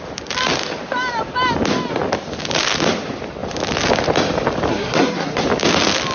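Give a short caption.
Aerial fireworks going off in a dense, continuous run of bangs and crackles, with people's voices calling out over them.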